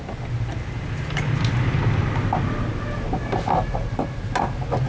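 Tools being put down and picked up on a workbench: a soldering iron and roll of solder set aside and fret-pulling pliers taken up, heard as a cluster of light clicks and knocks in the second half, over a steady low hum.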